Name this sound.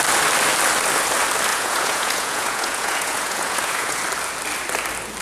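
applause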